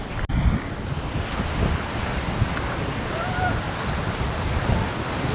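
Rushing whitewater of a river rapid churning around a rubber raft, mixed with wind buffeting the action-camera microphone; the sound drops out for an instant under half a second in.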